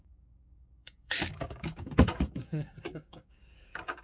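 Grapnel launcher replica firing its hook with a sudden sharp snap about a second in, followed by a quick run of clattering knocks as the hook strikes a vinyl Funko Pop figure and knocks it off its turntable.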